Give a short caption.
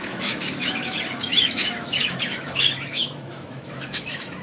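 Several caged budgerigars chattering.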